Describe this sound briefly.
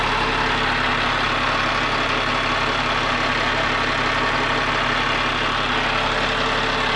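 Kenworth truck's diesel engine running steadily.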